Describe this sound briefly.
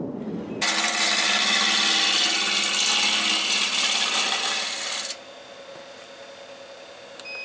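A gouge cutting into a spinning golden cypress blank on a wood lathe, roughing it round.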